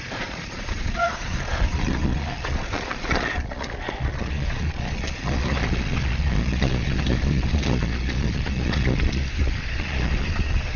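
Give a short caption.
Mountain bike riding over rough dirt and rock: wind rushing over the action camera's microphone and the tyres and bike rattling over the trail.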